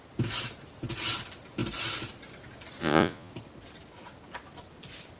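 Soft rustling and rubbing of craft materials being handled: a heart-shaped adhesive foam piece with its paper backing moved and pressed by hand on a craft mat. A handful of short brushing sounds in the first half, then a couple of fainter ones.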